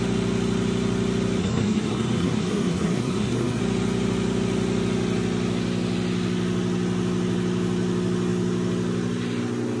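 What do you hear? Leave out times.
MTU Onsite Energy diesel standby generator running steadily.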